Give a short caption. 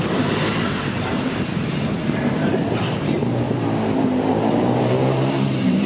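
Street traffic: vehicle engines running steadily.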